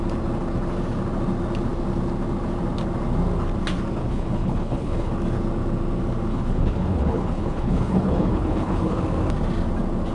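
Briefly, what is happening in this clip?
Iveco Urbanway 18 articulated city bus idling at a stop: a steady engine hum with a constant mid-pitched tone over it.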